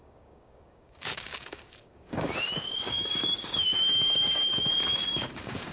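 A sudden loud bang about half a second in, then a shrill whistle that rises and is held for about three seconds over the quick footsteps of several people running through dry grass.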